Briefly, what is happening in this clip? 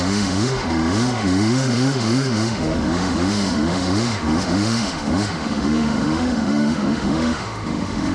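Enduro motorcycle engine being ridden off-road, its revs rising and falling quickly and continuously.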